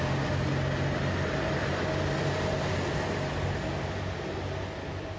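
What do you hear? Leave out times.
JR Shikoku 2700 series diesel limited express train pulling out of the station: its diesel engines run with a steady low drone and a thin steady tone, fading slowly as the train moves off.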